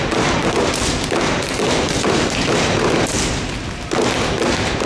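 Step team stepping on a stage: loud, rhythmic stomps of many feet together with claps, a few hits per second, with reverberation in the hall between them.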